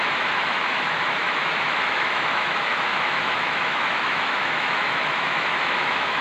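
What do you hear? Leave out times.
Heavy rain falling steadily: a loud, even hiss of a downpour that doesn't let up.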